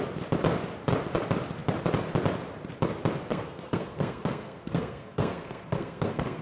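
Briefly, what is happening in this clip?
Professional fireworks display.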